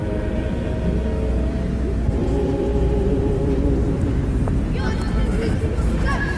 Some ambient sound from a sunny day at the beginning of autumn in the park. Lots of nice variation of sounds, people talking, walking, kids playing, birds, and a choir practicing.
Recorded using the internal XY + Omni mics on the Roland R26
1 September 2020, 18:45